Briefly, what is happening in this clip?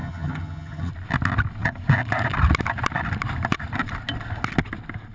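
Wind buffeting the camera microphone and water rushing and splashing along a small sailboat's hull as it sails heeled over through chop.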